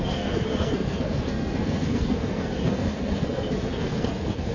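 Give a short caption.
Passenger train running at speed, heard from its open doorway: a steady rumble and clickety-clack of wheels on rail.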